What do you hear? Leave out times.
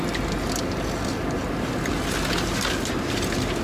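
Steady low hum inside a car cabin, with a few faint clicks and smacks from people eating chicken sandwiches.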